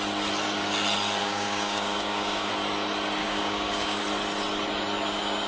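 Pressure washer running with a steady hum, its spray blasting dirt off a riding mower's engine.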